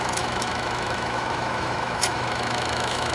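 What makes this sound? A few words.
hum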